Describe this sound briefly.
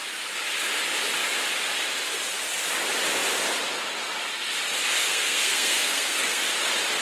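Choppy sea waves washing and surging.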